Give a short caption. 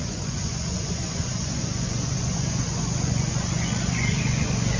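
Outdoor ambience.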